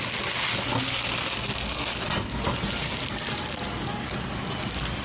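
Crinkling of a plastic-wrapped squishy toy being handled, with sharp knocks about a second and about two seconds in.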